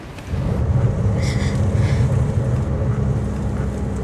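Steady low engine and road rumble heard from inside a moving car, coming in suddenly about half a second in, with a couple of short breathy sobs over it.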